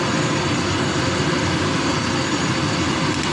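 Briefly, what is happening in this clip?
A pot of vegetable soup at a rolling boil, a steady bubbling noise, with a few light clicks of a spoon against the pot as the vegetables are stirred.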